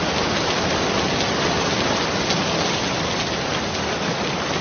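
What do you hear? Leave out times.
Steady rain falling on puddles and leaves: a dense, even hiss with individual drops splashing through it.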